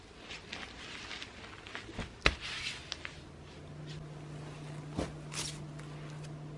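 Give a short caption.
A clear plastic bag stuffed with skeins of yarn being handled and patted, the plastic crinkling in short irregular bursts with a few sharp clicks.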